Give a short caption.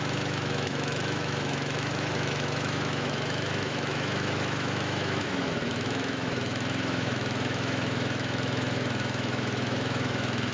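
Mountfield SV150 petrol lawnmower engine running at a steady speed.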